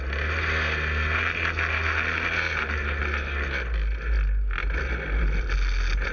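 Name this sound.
go-kart engine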